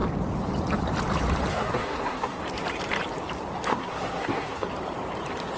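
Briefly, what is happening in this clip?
Lake water lapping and splashing softly at the shore.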